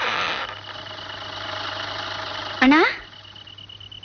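Sewing machine running steadily, stopping about three seconds in as a voice calls out "Anna?" with a rising pitch.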